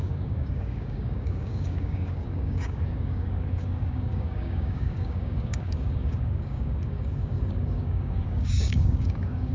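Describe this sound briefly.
Outdoor beachfront ambience.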